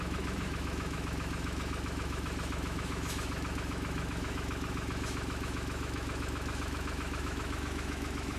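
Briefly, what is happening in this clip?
An engine running steadily at idle, at a constant speed.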